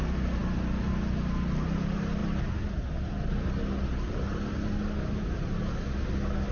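Motor vehicle engine running close by, a steady low hum over city street noise.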